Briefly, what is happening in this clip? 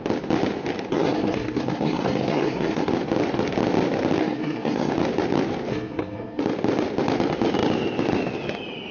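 Daytime fireworks display: long volleys of rapid, densely packed bangs and crackling with brief pauses between them.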